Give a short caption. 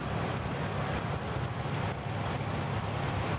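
Antique farm tractor engines running steadily as tractors drive slowly past one after another. A red Farmall goes by first.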